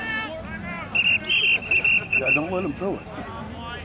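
A referee's whistle blown in a string of short, shrill blasts starting about a second in and lasting about a second and a half. Spectators' voices are heard before and after it.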